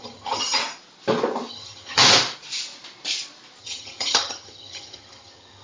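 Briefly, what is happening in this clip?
Irregular clinks, knocks and scrapes of hand tools and door lockset hardware being worked on a wooden door.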